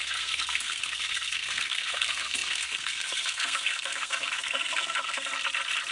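Whole battered chicken deep-frying in a wok of hot oil, sizzling and crackling steadily.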